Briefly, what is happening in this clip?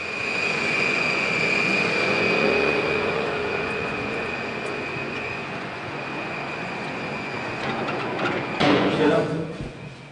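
Street ambience with a steady low engine hum from traffic.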